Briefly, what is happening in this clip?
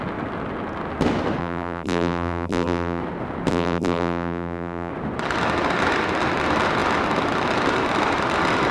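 Fireworks and firecrackers going off across the city.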